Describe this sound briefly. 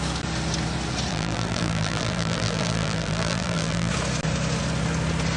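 Kubota compact tractor engine running steadily while it mows grass with a rear-mounted rotary mower.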